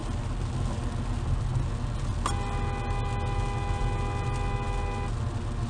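Steady tyre and road rumble inside a car cabin at about 50 mph on a wet road. About two and a half seconds in, a two-note car horn sounds and is held for nearly three seconds, then stops.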